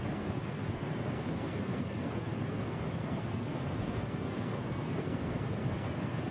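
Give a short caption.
Waterfall rushing loudly and steadily, its flow high in spring.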